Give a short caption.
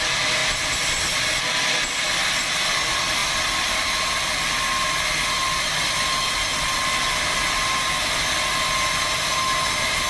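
Sawmill band saw running and ripping timber boards lengthwise: a steady, even noise with several high whining tones.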